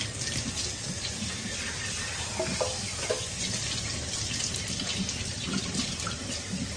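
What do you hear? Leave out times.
Kitchen faucet running steadily, its stream splashing over a wet puppy's coat and into a stainless steel sink.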